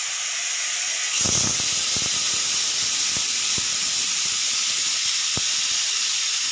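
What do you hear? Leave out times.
Pressure cooker whistle valve blowing off steam: a loud, steady hissing whistle as the weight lifts. It happens in three long blasts, each swelling from a rising hiss to full strength.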